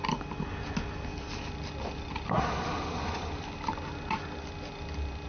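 Scattered small clicks and ticks of a T5 Torx precision screwdriver working tiny screws out of a laptop hard drive's metal casing, with one louder click about two seconds in.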